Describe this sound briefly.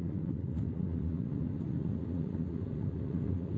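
Road and engine noise inside a moving car's cabin.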